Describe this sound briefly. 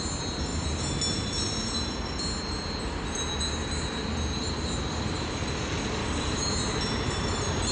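Light, high-pitched metallic chiming, scattered and irregular throughout, over a low steady background rumble.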